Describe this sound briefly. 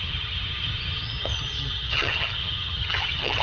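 A hooked pacu splashing at the pond's surface several times as it is played on a bent rod.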